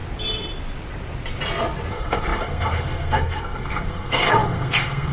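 Perforated steel skimmer scraping and knocking against an iron kadhai holding hot oil: a few short scrapes and clinks, the loudest about four and four and a half seconds in.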